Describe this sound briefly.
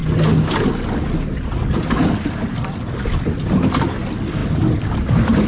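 Wind buffeting the microphone over water slapping irregularly against the hull of a small boat at sea.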